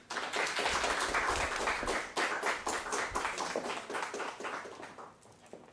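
A small audience applauding, starting a moment after the start, loudest for the first few seconds, then thinning out and dying away near the end.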